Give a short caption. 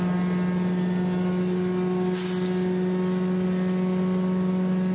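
1974 Wayne wood chipper running steadily at working speed, with a constant engine-and-drum drone.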